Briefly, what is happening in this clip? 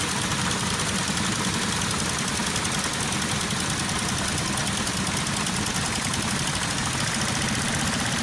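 Anzani Iron Horse walk-behind tractor engines running steadily under load while pulling ploughs, a fast continuous knocking beat.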